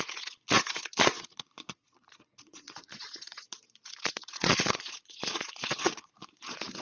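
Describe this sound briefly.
Foil wrappers of 2015 Panini Elite Extra Edition baseball card packs being torn open and crumpled by hand, one pack after another: a continuous, irregular crinkling and tearing.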